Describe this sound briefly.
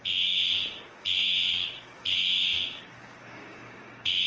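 Siemens fire alarm horns sounding the temporal-3 evacuation pattern.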